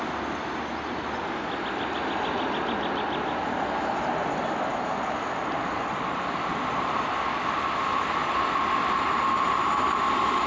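SNCF X 4630 'Caravelle' diesel railcar approaching along the line, its running noise growing steadily louder, with a steady high tone building near the end. A short run of quick high-pitched ticks comes about two seconds in.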